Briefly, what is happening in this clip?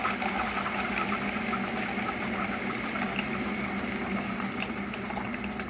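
Keurig single-serve coffee brewer running a brew cycle: a steady pump hum that slowly grows louder.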